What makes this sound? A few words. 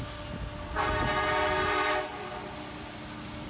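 train horn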